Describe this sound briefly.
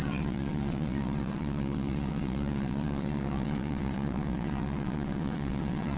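Inside a moving Northern Class 150 diesel multiple unit: the steady drone of its underfloor diesel engine with running noise from the wheels on the track, unchanging throughout.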